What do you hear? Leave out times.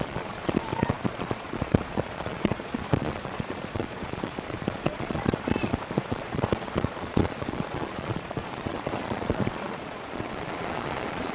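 Fairly heavy rain falling on a taut waterproof tarp flysheet stretched over a tent, a dense spatter of individual drops striking the sheet.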